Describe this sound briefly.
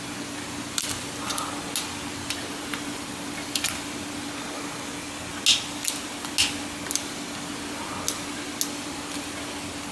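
Lock picking in a five-pin Corbin rim cylinder.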